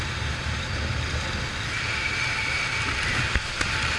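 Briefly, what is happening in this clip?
Freefall wind rushing over a helmet-mounted camera's microphone: a loud, steady rush with a heavy low rumble and a faint whistle that comes and goes.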